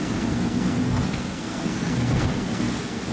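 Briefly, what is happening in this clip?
Motorboat underway through choppy water: a steady low engine drone under rushing wind buffeting the microphone.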